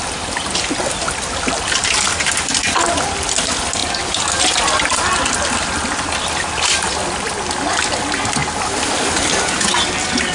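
Muddy shallow water splashing and trickling as hands grope and scoop through the mud for fish, in scattered small splashes with a cluster about one and a half to two and a half seconds in and a sharper splash about six and a half seconds in.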